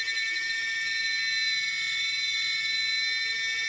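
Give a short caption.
DEFU 368A key cutting machine running as the cutter mills a key blank.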